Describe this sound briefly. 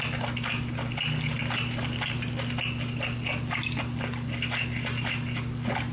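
Close-miked chewing and mouth sounds of a person eating a buttery seafood boil: many quick, irregular wet smacks and clicks.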